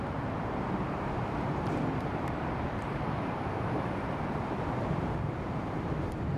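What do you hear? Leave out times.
Steady low rumble of distant city road traffic, with a few faint ticks scattered through it.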